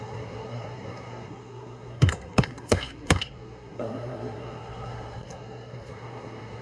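Four sharp knocks in quick succession, a little past one and a half seconds in, over a steady low hum.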